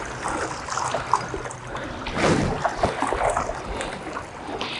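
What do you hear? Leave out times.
Small waves lapping and trickling among the shoreline rocks.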